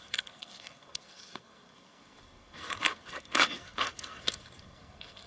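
Fish being cut into pieces against an upright curved blade: a quick run of scraping, crunching strokes about three seconds in, as the blade goes through scales and bone, followed by a few faint ticks.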